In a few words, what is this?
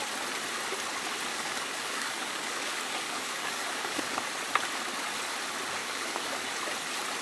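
running water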